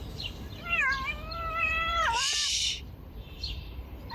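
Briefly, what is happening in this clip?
Stray tabby cats meowing again and again, about eight separate meows spread out.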